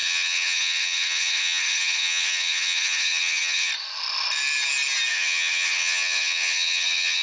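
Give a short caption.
Makita 9565HZ1 1100 W angle grinder running under load, grinding metal with a loud, steady noise.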